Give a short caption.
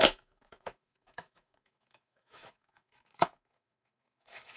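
Cardboard blaster box of trading cards being opened by hand.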